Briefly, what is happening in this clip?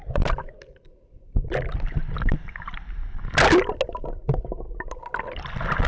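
Water sloshing and splashing against an action camera in a waterproof case as it dips in and out of a pool's surface, with knocks against the housing.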